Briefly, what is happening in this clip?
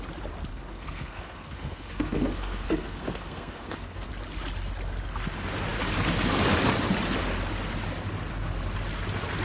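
Sea waves washing against a rocky shore, with wind on the microphone.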